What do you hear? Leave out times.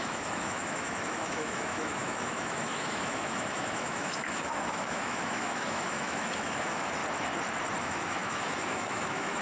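Night insects chirping steadily, with a fine high-pitched pulsing, over a steady outdoor background hiss.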